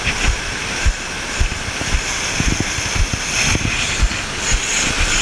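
Wind buffeting a body-worn camera's microphone, in irregular low thumps over a steady rushing hiss.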